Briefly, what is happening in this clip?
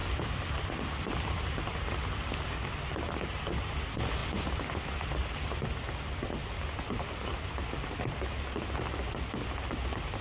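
Steady rain falling on the tree canopy: a constant hiss with many close, irregular drops ticking loudly.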